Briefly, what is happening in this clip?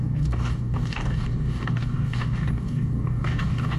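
Silicone whisk stirring a thick, wet mix of rice, broccoli and cream soup in a bowl: irregular soft squelching strokes, over a steady low hum.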